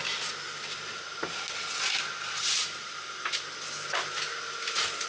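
Plywood overhead cabinet being handled and pressed into place for a test fit: a few quiet, sharp wooden knocks and taps with soft rustling and scraping between them.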